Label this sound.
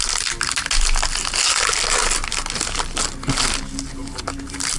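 card wrapper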